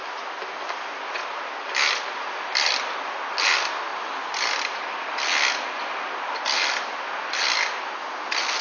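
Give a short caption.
Ratchet wrench undoing the drain plug on a ZF 6HP26 automatic transmission sump.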